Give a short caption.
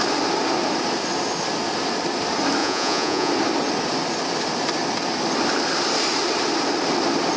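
1999 Chevrolet Tahoe engine idling steadily just after starting, heard close up under the open hood.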